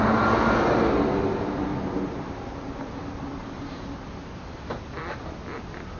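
A motor vehicle driving past, loudest in the first second or so and fading away over the next few seconds. A few light clicks follow near the end.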